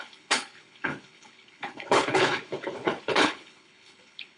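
Kitchenware being handled: pots, pans and utensils knocking together in several separate sharp clanks and clinks, the loudest around two seconds in.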